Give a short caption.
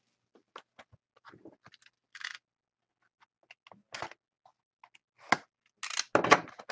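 Shrink-wrap being torn off a sealed SPx hockey card box and the cardboard box opened and handled.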